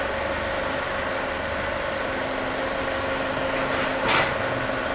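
A motor vehicle's engine running steadily, with a held mid-pitched tone over a low rumble, while the crated milling machine is moved in; a short hiss about four seconds in.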